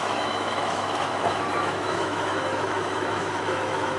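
Shinohara 52 sheet-fed offset printing press running steadily, its inking rollers turning in the red-ink printing unit: a continuous even machine noise over a low steady hum, with a few faint ticks.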